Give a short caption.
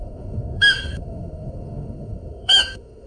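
Siberian musk deer calling.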